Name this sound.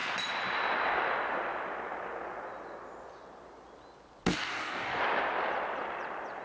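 shotgun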